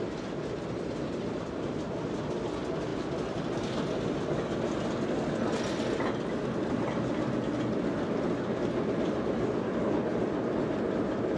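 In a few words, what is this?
diesel locomotive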